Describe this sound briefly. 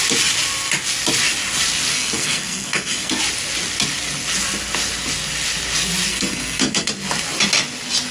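Raw chicken pieces sizzling in hot oil in a wok while a metal spatula stirs and turns them.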